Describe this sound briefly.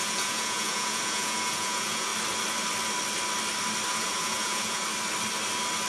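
Electric stand mixer running steadily, its whisk beating a foamy mixture in a stainless steel bowl, with an even motor whine.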